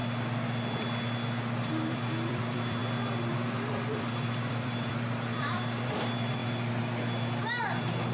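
Steady hum inside a moving light rail car, with a faint tone slowly rising and wavering a few seconds in. A sharp click comes about six seconds in, and a short burst of a voice near the end.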